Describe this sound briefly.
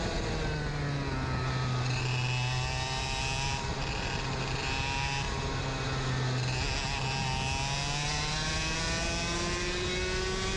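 A 100cc racing kart's two-stroke engine on a fast lap, heard from onboard. Its pitch climbs steadily along the straights and drops back sharply for the corners, several times over.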